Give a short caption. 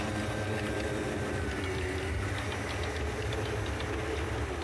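HO scale model train, Walthers F-unit diesels pulling a string of boxcars, running past with a low rumble and wheels clicking over the track.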